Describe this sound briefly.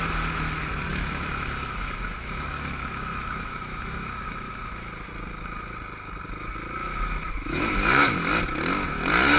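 Honda TRX450R quad's single-cylinder four-stroke engine running under way, its pitch rising and falling with the throttle. Rattles and knocks from the quad running over rough ground.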